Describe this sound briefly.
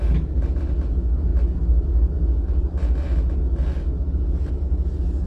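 Steady low rumble of distant ocean surf.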